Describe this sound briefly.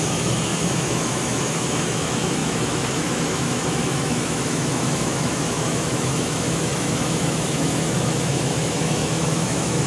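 A steady mechanical drone with a low hum, unchanging throughout, like a fan or ventilation unit running.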